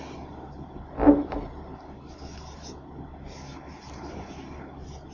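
Marker pen drawing on a whiteboard: faint scratchy strokes, with one brief louder sound about a second in.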